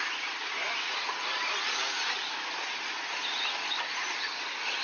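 Several radio-controlled off-road cars running laps together: a steady mix of motor and tyre noise, with faint small rises and falls in pitch as the cars speed up and slow down.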